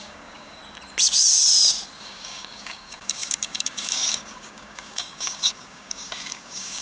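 A cat hissing twice, each hiss short and sharp, the first right at the start and the second about a second in. Afterwards come scattered light clicks and crunches of a cat chewing dry kibble.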